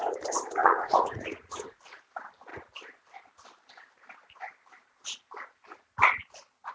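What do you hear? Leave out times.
Small audience clapping.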